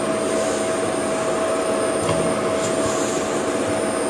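Steady hiss with a faint constant whine, the background noise of the workbench, with two faint ticks a little past the middle.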